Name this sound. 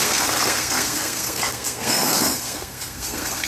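backpack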